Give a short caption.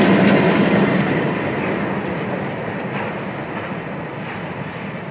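Diesel-hauled freight train passing close by.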